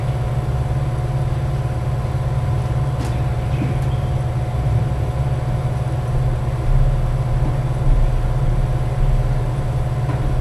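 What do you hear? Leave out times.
Steady low hum of a gym's background noise, with a few faint short squeaks and a couple of faint taps from badminton play on a wooden court.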